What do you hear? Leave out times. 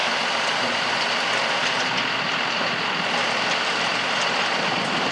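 John Deere tractor engines and a Grimme potato harvester running in the field.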